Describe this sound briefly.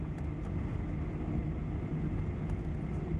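Cabin noise inside an Airbus A320 rolling on the ground after landing: a loud, steady low rumble from the wheels and airframe, with the engines' hum holding a few faint tones that drift slightly in pitch.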